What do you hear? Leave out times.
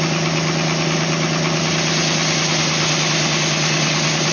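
Band sawmill running steadily while its blade saws through a trembesi (rain tree) log: a loud, even machine hum with a strong low tone.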